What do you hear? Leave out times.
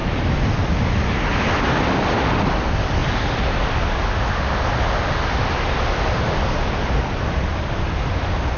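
Wind rushing over a car-mounted camera's microphone along with the hiss of tyres on a wet, slushy road as the car drives.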